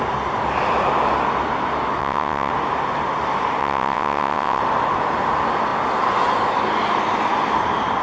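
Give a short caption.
Taiwan High Speed Rail 700T trainset rolling slowly out of the depot, a steady running noise with no distinct rise or fall.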